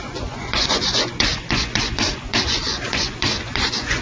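Chalk writing on a chalkboard: short strokes of chalk dragged across the board, and sharp taps as the chalk strikes it, several a second through most of the stretch.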